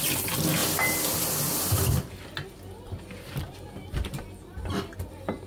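Kitchen tap running in a full hiss for about two and a half seconds, starting and stopping abruptly, with a thump just as it is shut off. Small clicks and knocks follow.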